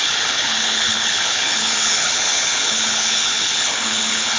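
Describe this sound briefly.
Small Conair hair dryer blowing steadily with a high whine, drying wet alcohol ink on paper.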